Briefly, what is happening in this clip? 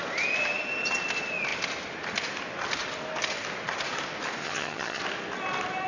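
Arena crowd cheering and applauding a point.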